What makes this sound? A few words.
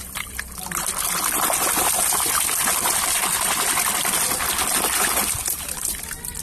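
water splashing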